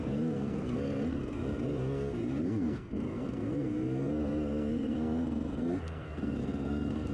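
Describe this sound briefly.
Dirt bike engines revving up and down on a rough off-road climb, the pitch rising and falling constantly with the throttle.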